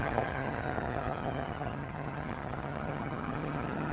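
2007 Triumph America's 865 cc air-cooled parallel-twin engine running at low road speed, heard from the rider's helmet. Its note slides down a little in the first two seconds, then holds steady.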